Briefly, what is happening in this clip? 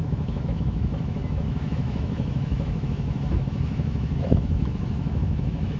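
Steady low engine rumble of a boat motor running.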